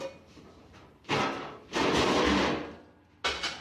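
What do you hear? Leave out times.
Kitchen cookware clatter: a frying pan and its lid handled and set down on an electric coil stove. There are a few sharp knocks.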